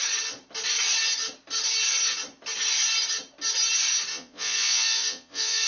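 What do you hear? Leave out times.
Dot matrix printer printing line after line.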